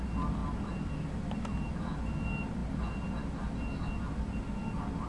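A vehicle's reversing alarm beeping about twice a second over a steady low rumble of heavy diesel machinery, with one sharp knock about one and a half seconds in.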